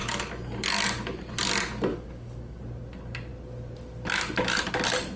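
Ratchet socket wrench clicking faintly in short bursts as a wheel bolt is tightened: a few strokes in the first two seconds, then a quicker run of clicks near the end.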